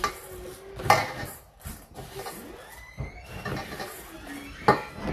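Plastic measuring cup scooping dry mung dal in a stainless-steel bowl: grains rattle, and the cup clatters against the bowl three times, the loudest about a second in and near the end.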